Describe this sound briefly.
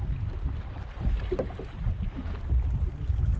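Wind rumbling on the microphone and water lapping against a bass boat's hull, with scattered knocks and thumps on the boat.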